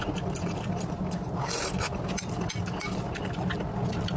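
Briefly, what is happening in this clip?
Close-miked mukbang eating: chewing and mouth sounds, with a metal spoon scooping, clinking and scraping on a ceramic plate in scattered short clicks, over a steady low hum.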